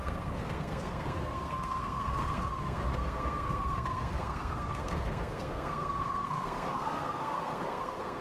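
Stormy ambience: a steady rain-like hiss over a low rumble, with a high whistling tone that wavers slowly up and down throughout.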